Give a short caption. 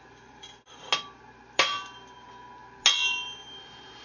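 Steel and stainless tube pieces set down on a perforated steel welding table.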